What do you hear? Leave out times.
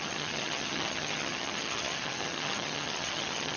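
Steady rain falling on grass, leaves and standing water, an even hiss with no let-up.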